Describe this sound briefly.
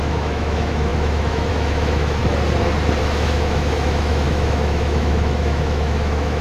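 Steady low hum of ships' engines with wind buffeting the microphone and sea water washing between two vessels lying alongside each other.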